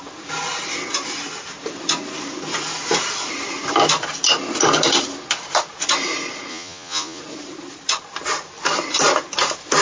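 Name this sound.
paintbrush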